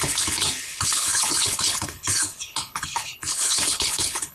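Dry ingredients being stirred in a stainless steel mixing bowl: quick, irregular scraping and tapping of a utensil against the metal. It ends in a loud, ringing metal clang.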